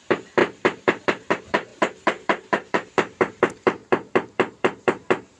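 Mallet tapping a large floor tile down into its mortar bed to level it: a quick, even run of knocks, about four a second, that stops shortly before the end.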